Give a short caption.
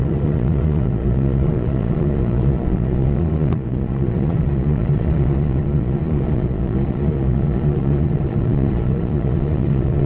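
Airbus A320's jet engines heard from inside the cabin, running at a steady idle while the airliner holds on the runway.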